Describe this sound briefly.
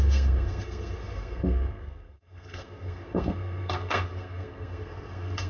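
Light clicks and taps of small metal model-engine parts being handled and set down on a wooden workbench, a handful of separate knocks, over a steady low hum.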